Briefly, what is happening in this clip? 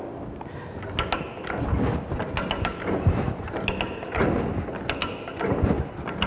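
Ratcheting pipe die stock being worked on an oiled steel pipe in a pipe vise.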